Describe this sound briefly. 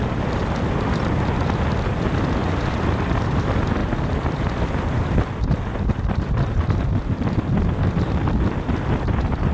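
Steady road and wind noise from a car driving at highway speed: tyres rumbling on the pavement and rushing air, heaviest in the low end, with no change in pace.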